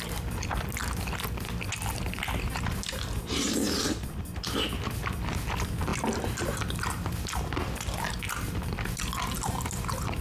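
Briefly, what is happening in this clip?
Close-miked eating sounds: chewing with many small wet clicks, along with a wooden spoon scraping and mixing rice and crumbled seasoned seaweed in a ceramic bowl.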